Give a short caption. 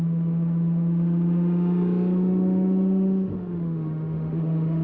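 Toyota A90 Supra's B58 turbocharged inline-six engine running through an AWE Touring Edition exhaust while driving.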